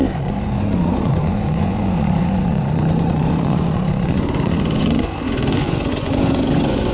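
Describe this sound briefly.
Enduro motorcycle engine under hard throttle on a rocky hill climb.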